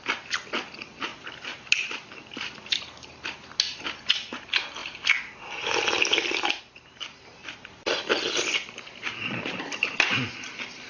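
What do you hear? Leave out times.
Close-up eating sounds of kimchi noodle soup: slurping noodles and broth, chewing, and wooden chopsticks clicking against a bowl, with several louder slurps.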